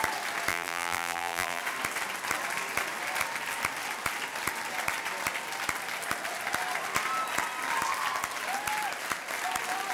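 Large audience applauding steadily, many hands clapping at once, with a few voices calling out above the clapping near the end.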